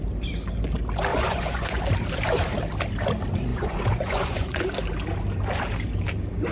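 Splashing of a swimmer doing front crawl in a pool: irregular splashes and sloshing as the arms enter and pull through the water, starting about a second in.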